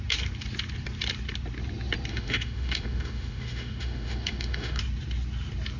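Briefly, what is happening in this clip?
Small metal clicks and scrapes as the metal clips of a clip-in helmet liner webbing are worked onto the rim of a helmet shell.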